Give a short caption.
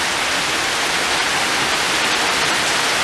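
Heavy rain pouring down steadily.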